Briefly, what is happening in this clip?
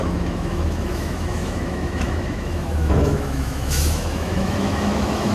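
Peterbilt front-loader garbage truck emptying a dumpster: the engine runs steadily and revs with a whine as the hydraulic arms lift the bin over the cab and lower it again. Several metal clangs and bangs as the bin is dumped.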